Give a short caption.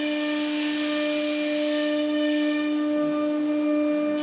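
Super Star ATC CNC router spindle running at speed with a steady high-pitched whine, over a loud rushing hiss from the bit cutting the board.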